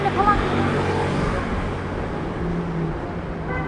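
City street ambience: car traffic running along the road, with a person's voice in the first second and a brief tone near the end.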